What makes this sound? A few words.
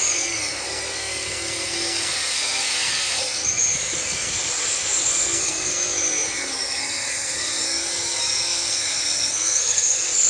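machine drone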